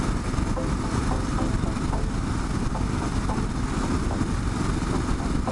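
Kawasaki KLR 650's single-cylinder engine running steadily while riding, mixed with wind rush. A single sharp click comes near the end.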